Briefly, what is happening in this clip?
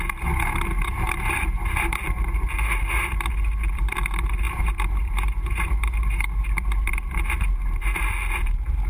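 ATV engine running steadily while the quad rides over a rough dirt trail, heard close up from the machine itself, with frequent knocks and rattles from bumps.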